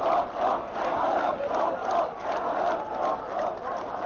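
Large crowd of men chanting and shouting together in a rhythmic, pulsing chant.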